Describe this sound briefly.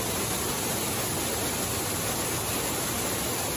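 Steady rush of falling water: a mountain stream pouring over a small rocky cascade.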